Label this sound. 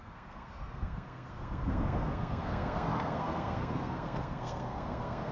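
vehicle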